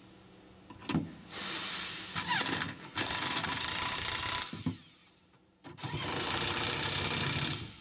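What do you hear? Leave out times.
Knocks and clinks of metal parts being handled.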